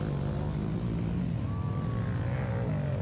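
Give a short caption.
Motocross dirt bike engines revving hard and easing off again and again as the bikes ride the dirt track, several engines overlapping at different pitches.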